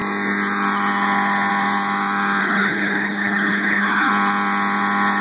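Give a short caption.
Thunder Tiger Raptor 50 nitro RC helicopter running at flying speed: its .50-size glow engine buzzes steadily with the rotor blades whirring. The pitch wavers up and down as it lifts off the pad and climbs away.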